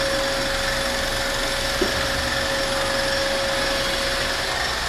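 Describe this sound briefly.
Hoover Streamline FH46000 wet-dry floor cleaner running steadily, a constant motor whine over suction noise.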